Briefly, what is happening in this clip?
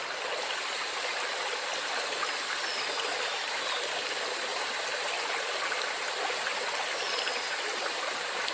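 Forest sounds in three hard-cut segments.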